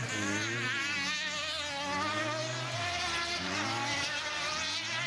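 Single-seater autocross buggy's engine racing on a dirt track, its pitch rising and falling several times as the driver accelerates, shifts and backs off for the turns.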